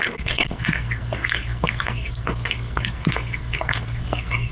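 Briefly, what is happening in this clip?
A kitten lapping beef broth from a glass bowl close to the microphone.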